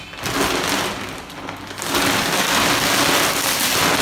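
Clear plastic packaging bags crinkling and rustling as they are handled, quieter at first and louder and denser from about two seconds in.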